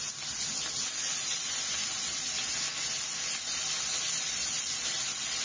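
Chopped onions sizzling in hot oil in a kadai with mustard seeds, curry leaves and turmeric: a loud, steady frying hiss.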